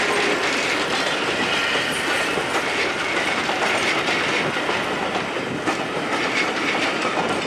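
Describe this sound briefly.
Passenger coaches of a departing train rolling past, their wheels clicking over the rail joints.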